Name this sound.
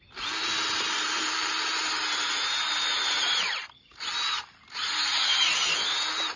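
drill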